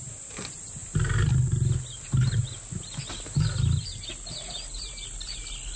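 Lions giving low, deep grunts: a longer one about half a second in, then two short ones, with birds chirping faintly.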